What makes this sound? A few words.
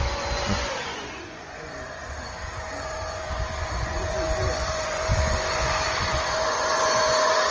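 paint sprayer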